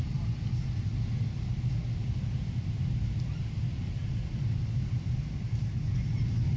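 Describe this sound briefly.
Boeing 777 cabin noise heard at a window seat during the descent: a loud, steady low rumble of engines and airflow.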